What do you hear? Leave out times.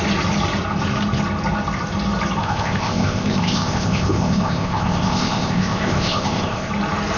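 Handheld shower sprayer running, its spray splashing onto a small dog's wet fur and the plastic bathtub: a steady hiss of water, with a steady low hum underneath.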